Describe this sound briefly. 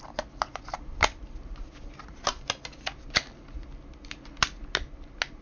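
Irregular plastic clicks and snaps from a Samsung Galaxy S II being handled for a battery pull, its back cover and battery being taken out and fitted back.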